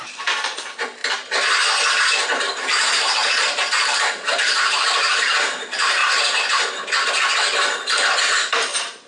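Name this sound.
angle grinder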